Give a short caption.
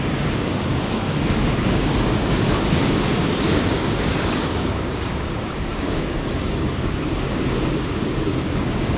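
Ocean surf breaking and washing over rocks, with wind buffeting the microphone.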